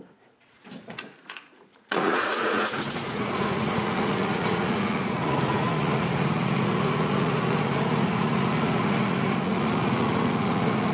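Craftsman lawn tractor engine started after a few faint clicks: it comes on suddenly about one and a half seconds in and then runs steadily. This is the test run after the drive pulley and electric clutch were replaced.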